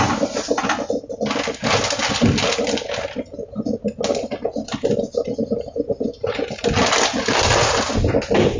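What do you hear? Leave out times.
Kitchen handling noises: irregular rustling, clattering and clinks as a plastic food bag and a pot are handled at the stove, over a steady faint hum.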